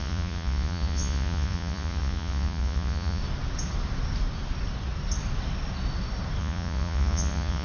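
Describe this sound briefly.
Summer-evening outdoor ambience: a faint steady high insect trill.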